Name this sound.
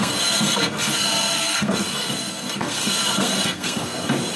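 machinery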